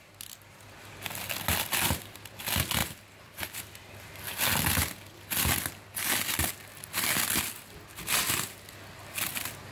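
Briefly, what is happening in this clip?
Clear plastic stretch wrap being slit with a utility knife and pulled apart.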